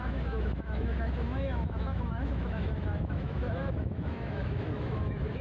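Several voices talking at close range, partly over one another, with a steady low rumble of wind and handling noise on the microphone underneath.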